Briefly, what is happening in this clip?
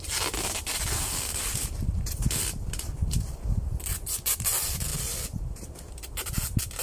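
Adhesive tape being pulled off its roll and wrapped around the wooden poles of a conical shelter frame, in repeated rasping stretches of varying length.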